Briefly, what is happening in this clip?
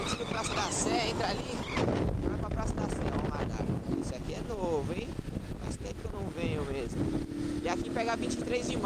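Honda motorcycle engine running at a steady speed while riding in traffic, with wind rushing over the microphone.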